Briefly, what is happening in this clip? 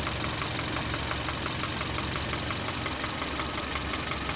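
A 2013 Kia Soul's 1.6-litre GDI four-cylinder engine idling steadily, with a rapid, even clicking from the top end that the owner puts down to the lifters. The oil is dosed with engine flush and automatic transmission fluid to free up oil control rings in an engine that burns oil.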